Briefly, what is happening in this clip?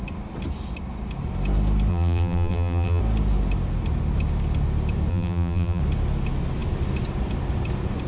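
Car engine and wet-road tyre hiss heard from inside the cabin while driving.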